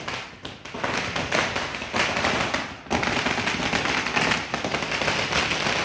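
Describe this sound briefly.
A long string of firecrackers going off on the ground: a rapid, near-continuous rattle of sharp bangs that keeps up for almost half a minute.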